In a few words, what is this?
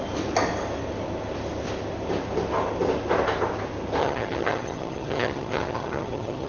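room tone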